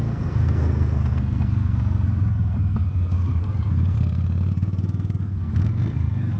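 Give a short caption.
Honda Steed V-twin motorcycle engine running.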